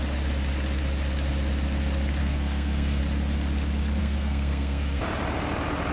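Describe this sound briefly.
A New Holland tractor's diesel engine runs steadily, driving a grain thresher that is threshing and blowing out chaff. The machinery makes a continuous drone.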